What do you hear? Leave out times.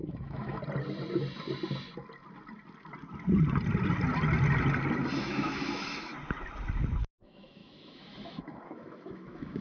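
Scuba breathing heard underwater: a short hiss of inhalation through the regulator's demand valve.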